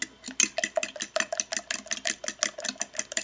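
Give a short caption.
A fork stirring beaten eggs and sugar in a glass measuring cup, its tines clicking quickly against the glass.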